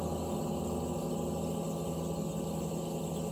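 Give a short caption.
Large Broder Oetken gong played with a soft felt mallet, ringing with a deep, dense wash of overtones and a pulsing low hum that slowly fades.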